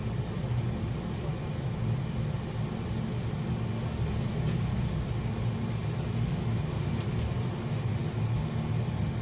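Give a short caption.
A 71-932 "Nevsky" tram running along the line, heard from inside the passenger cabin: a steady low rumble of wheels on rails and the running gear.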